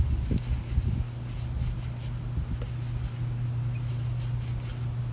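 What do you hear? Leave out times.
A steady low hum.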